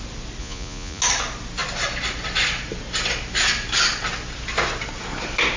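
Scattered light clinks and scrapes of a small can of PVC cement and its lid being handled, starting about a second in, over a steady low hum.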